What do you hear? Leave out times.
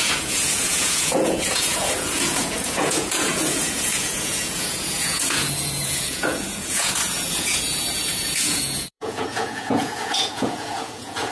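Scattered knocks, taps and clicks of hand work on a laminated wooden cabinet frame.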